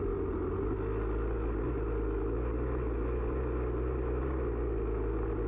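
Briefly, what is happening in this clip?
Off-road dirt bike engine running hard, its pitch rising and falling several times as the throttle opens and closes.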